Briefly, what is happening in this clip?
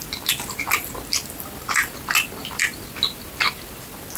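Close-miked chewing of a mouthful of rice and fish curry: a faint, steady patter of small wet mouth clicks and smacks.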